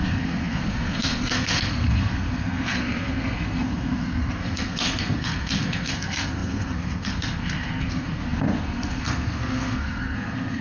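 Irregular light clicks and taps as toy poodle puppies scamper and play on a tiled floor. Near the end a faint siren rises and falls in the background.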